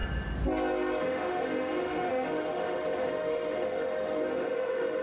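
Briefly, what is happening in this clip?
Norfolk Southern GE ES44AC diesel locomotive horn sounding for a grade crossing.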